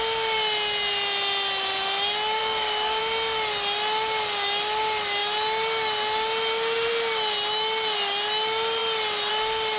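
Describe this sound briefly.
Electric die grinder spinning a sphere burr against wood while carving lines into a bear's brow: a steady, loud high-pitched whine whose pitch wavers up and down as the burr works.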